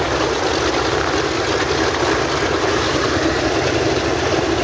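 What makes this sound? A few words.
aircraft engine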